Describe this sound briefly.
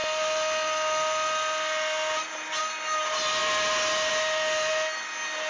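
Makita compact router on a Shapeoko CNC running at full speed and cutting a circular hole in plywood.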